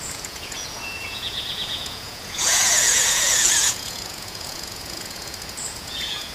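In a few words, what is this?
fishing reel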